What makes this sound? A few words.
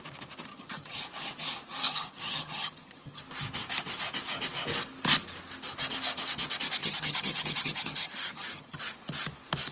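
paper rubbing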